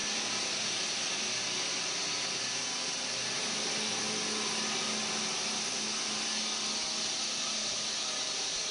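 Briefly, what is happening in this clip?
Indotech ITM-600VPS plate saw running as it cuts a thick metal slab, making a steady, loud hiss with a faint hum underneath.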